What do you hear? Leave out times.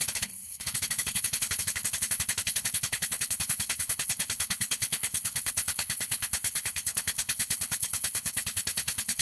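Air-powered pneumatic grease gun pumping grease through the zerk fitting into a trailer wheel hub to repack the bearings: a rapid, even clatter of strokes.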